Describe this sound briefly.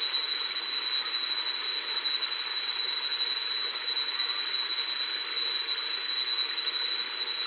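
Cicadas droning: one loud, steady high-pitched tone that never breaks, with a fainter rhythmic pulsing call above it, over the wash of a shallow forest stream.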